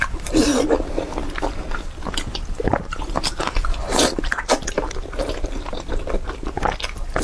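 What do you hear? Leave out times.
Close-miked eating sounds: a person biting and chewing gelatinous, collagen-rich braised pork, with many short, irregular wet clicks and smacks of the mouth.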